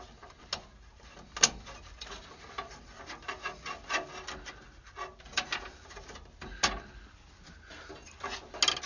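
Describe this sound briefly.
Hands handling parts on a truck's frame rail: scattered light clicks, taps and rubbing as the wires and fittings of a newly mounted electric fuel pump are worked on. A few sharper knocks stand out.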